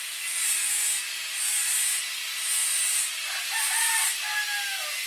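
A rooster crows once, starting about three seconds in and falling in pitch at the end. Behind it, rhythmic rasping strokes come about once a second.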